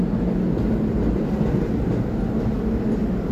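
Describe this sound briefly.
R44 subway train pulling into the station and slowing to a stop, with a continuous rumble of wheels and running gear.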